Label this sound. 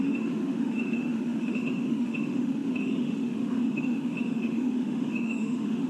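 insect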